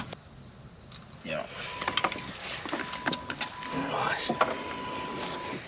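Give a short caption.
Knocks and thumps of a large barramundi being handled and laid on a measuring mat on a boat deck.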